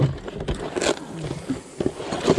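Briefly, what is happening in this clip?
Fishing tackle being rummaged through on a boat deck: irregular knocks, clicks and plastic rustling as lures in plastic sleeves are handled.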